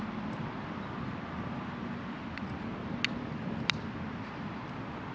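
Steady outdoor hum of distant city traffic, with a few sharp clicks; the two loudest come a little past the middle.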